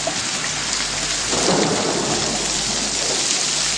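Heavy rain pouring steadily, with a swell of low rolling thunder around the middle.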